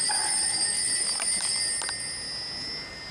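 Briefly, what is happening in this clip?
Altar bell rung at the elevation of the host, giving a single long, clear ringing tone that slowly fades away.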